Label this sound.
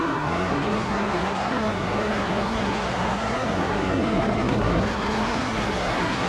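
ATV engine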